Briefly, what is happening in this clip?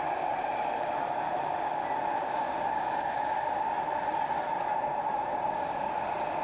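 Steady, loud running noise inside a 1989-built Vagonmash 81-717/714 (S81) metro car in motion, with wheels on rail and traction motors.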